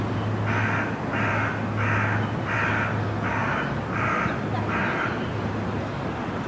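A crow cawing: seven caws in a steady run, about two-thirds of a second apart.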